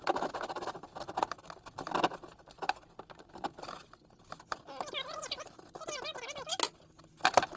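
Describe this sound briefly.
Socket wrench on the tail light nuts behind the trunk trim: many small irregular metal clicks and rattles, with rustling of the trunk carpet and panels as the socket is worked in.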